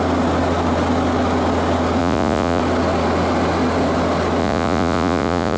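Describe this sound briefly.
Propeller engines of a seaplane in flight, a steady, unchanging drone heard from inside the cabin.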